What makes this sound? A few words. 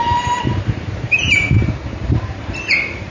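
monkey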